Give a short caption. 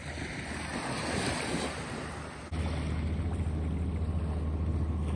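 Small waves washing up onto a sandy beach.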